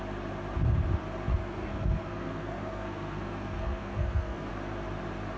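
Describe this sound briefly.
Steady mechanical hum with a few constant tones in it, like a fan running.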